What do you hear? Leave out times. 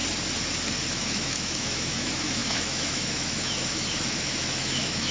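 An engine running steadily at an even speed.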